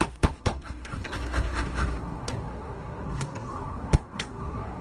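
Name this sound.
power hammer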